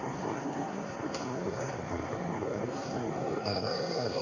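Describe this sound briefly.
Tropical forest ambience.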